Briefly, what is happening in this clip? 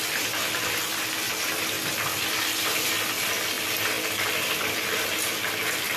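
Breaded chicken strips deep-frying in hot oil in a pan: a steady, dense sizzle and crackle.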